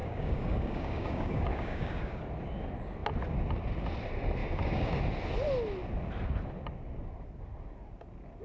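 Airflow buffeting the microphone in flight under a tandem paraglider: a steady, loud rush of wind noise that is heaviest in the low end.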